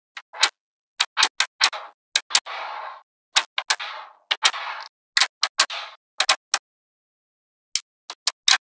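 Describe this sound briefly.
Small magnetic balls clicking sharply as they snap together, in irregular runs of clicks.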